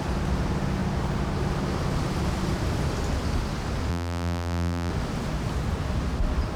篤行十村, Magong City - In large trees
In large trees, Wind, Birds singing, Traffic Sound
Zoom H6 Rode NT4
Penghu County, Taiwan, 23 October 2014